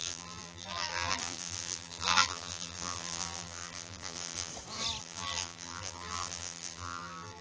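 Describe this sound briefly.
A flock of white domestic ducks quacking, many short calls overlapping throughout.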